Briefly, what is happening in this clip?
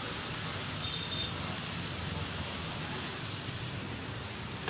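Hot oil sizzling steadily.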